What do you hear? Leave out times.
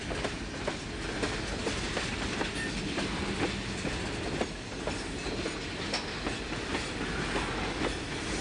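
Alaska Railroad diesel-hauled freight train of petroleum tank cars rolling past, its wheels clicking over the rail joints.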